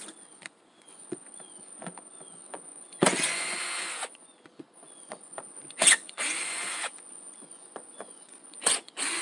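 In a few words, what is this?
cordless drill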